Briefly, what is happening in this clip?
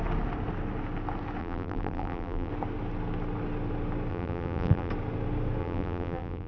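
A Kia compact coupe rolling slowly across loose gravel: a steady engine hum with scattered crisp ticks of gravel under the tyres.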